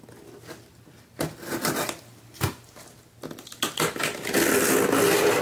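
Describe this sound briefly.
A cardboard mailer box being cut and pulled open: short scrapes and a sharp click.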